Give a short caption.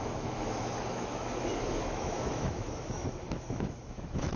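TranzAlpine train running, heard from its open-air viewing carriage: a loud, steady rumble of the wheels on the rails with rushing air.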